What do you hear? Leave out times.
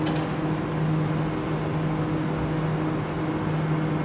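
Sydney Trains double-deck electric train standing at the platform, its on-board equipment humming steadily with a few low tones.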